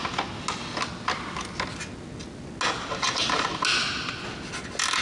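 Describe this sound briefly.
Steel wrench clicking and tapping against a bolt and a metal Z bracket on an aluminium solar-panel frame as the bolt is worked loose and repositioned. The clicks are sharp and irregular.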